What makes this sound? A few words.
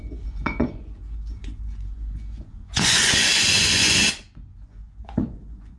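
air blow gun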